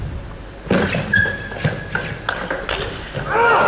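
Table tennis rally: a run of sharp, quick clicks as the celluloid ball is struck by the bats and bounces on the table, from about a second in to about three seconds in. Near the end the crowd's cheering and applause swells as the winning point ends.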